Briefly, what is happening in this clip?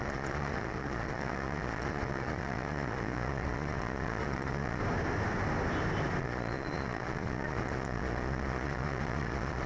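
Steady background noise.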